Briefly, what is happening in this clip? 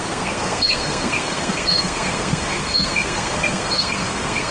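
Night-time forest animal calls.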